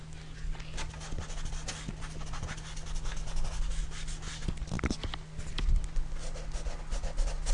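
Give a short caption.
Graphite pencil and a block eraser scratching and rubbing on drawing paper, close up on a clip-on microphone lying on the sheet.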